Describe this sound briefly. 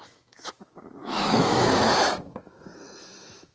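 A man blowing up a rubber party balloon by mouth.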